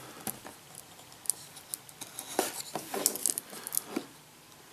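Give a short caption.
Utility knife slitting the tape seals along the edge of a cardboard game box: short scraping strokes and light clicks and taps as the box is handled.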